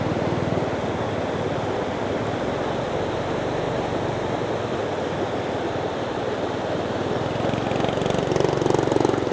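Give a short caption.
Floodwater rushing in a steady flow.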